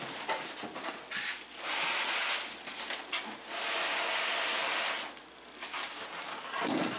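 A cardboard product box and its packaging being handled and unpacked: two long rubbing, sliding noises, then a couple of sharp knocks about six and a half seconds in.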